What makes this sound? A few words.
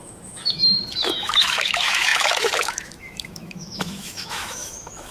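water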